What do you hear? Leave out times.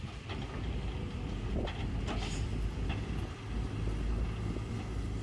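Heavy diesel construction machinery, a dump truck and hydraulic excavators, running with a steady low engine drone.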